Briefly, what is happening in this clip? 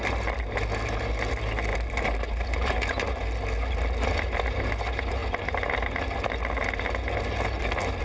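Trailmaster 200 XRX's small engine running at a steady cruising speed on a dirt trail, with a heavy, constant rumble and no changes in revs.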